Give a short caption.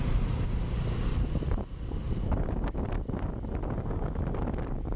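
Loud wind rumble on the microphone, likely while travelling, heaviest in the low end.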